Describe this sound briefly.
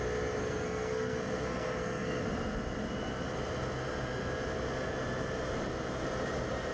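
Vespa scooter's single-cylinder engine idling with a steady low hum while stopped.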